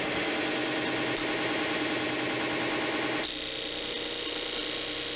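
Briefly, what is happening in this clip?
Disc sander motor running steadily.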